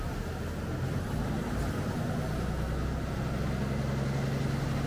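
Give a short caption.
Saen Saep canal boat's diesel engine running steadily at speed, with the rushing churn of its wake along the hull.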